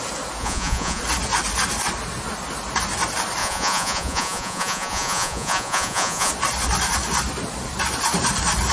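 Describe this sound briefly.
Bristle paintbrush scrubbing and dabbing oil paint onto canvas: an uneven run of short, scratchy strokes.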